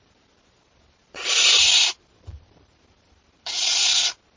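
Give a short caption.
Barn owl chicks giving their hissing 'snore' calls.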